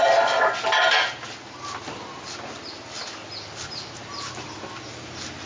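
Metal kitchenware clanking: two loud ringing clangs within about the first second, then only faint small clicks.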